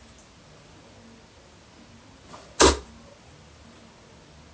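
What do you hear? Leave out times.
Three 23-gram tungsten steel-tip darts (Unicorn Gary Anderson Phase 4) striking a dartboard one after another.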